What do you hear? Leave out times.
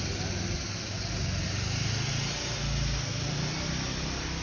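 Busy street ambience: motorcycle and car engines running and passing, with people's voices in the background.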